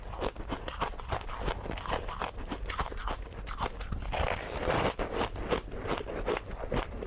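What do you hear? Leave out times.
Someone biting and chewing hard, frozen purple-coloured ice, a dense, irregular run of crunches picked up close by a clip-on microphone.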